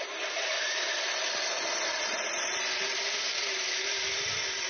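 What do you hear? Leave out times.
Kyosho Blizzard RC snowcat's twin 380 electric motors and geared track drive whirring as it plows snow with its blade.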